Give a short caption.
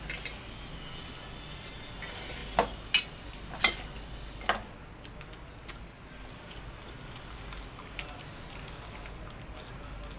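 Eating pakhala by hand: scattered light clicks and taps as fingers scoop water rice and fry against a steel bowl and steel plates, with soft chewing between them, over a faint low hum.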